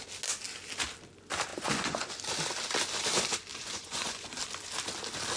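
Plastic bubble wrap crinkling and rustling as it is handled and pulled open, with several sharp snaps, the loudest near the start, about half a second in and about three seconds in.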